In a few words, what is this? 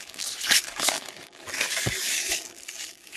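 card pack wrapper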